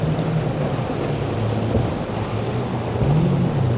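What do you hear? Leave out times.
Waves and wind on the microphone with a faint outboard motor running.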